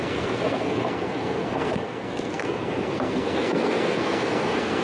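Steady rush of turbulent tailwater churning below a dam, with a few short clicks.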